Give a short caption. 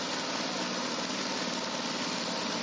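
Single-cylinder diesel engines of two-wheel power tillers running steadily under heavy load, with a fast, even chugging, as they pull a fully loaded trolley that is stuck in mud.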